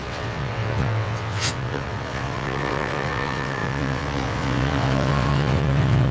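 Street traffic: a motor vehicle's engine hum growing steadily louder over several seconds. There is one light click about one and a half seconds in.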